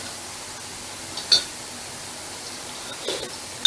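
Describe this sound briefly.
Metal chopsticks and spoons clinking against ceramic bowls during a meal: about a dozen sharp, irregular clinks with a short ring.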